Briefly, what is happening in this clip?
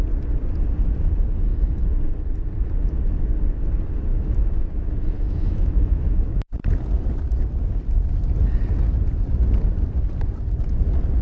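Strong wind buffeting the microphone while cycling, a steady low rumble with no let-up.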